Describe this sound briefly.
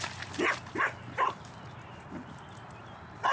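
A dog barking in short, sharp barks.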